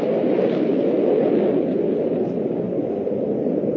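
Jet roar of the JF-17 Thunder's single Klimov RD-93 turbofan in its flying display: a steady, rumbling noise that swells slightly about a second in, then eases a little.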